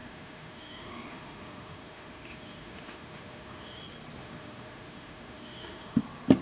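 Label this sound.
pliers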